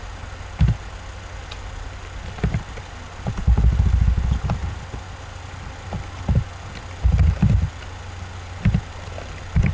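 Irregular dull thumps and knocks, some in quick clusters, over a steady low electrical hum.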